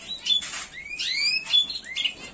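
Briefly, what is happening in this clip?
Caged canaries calling.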